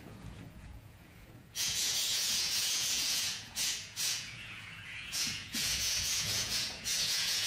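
Budgerigars chattering in harsh, raspy bursts, starting about one and a half seconds in and coming on and off several times.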